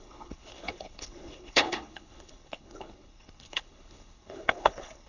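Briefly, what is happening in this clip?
Irregular clicks, knocks and rattles of a telescopic landing-net pole and frame tapping and scraping against rocks as it is poked at a released black sea bream.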